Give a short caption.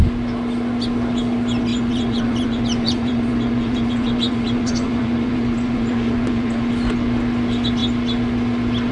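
A steady low hum over a faint trickle of water at a birdbath.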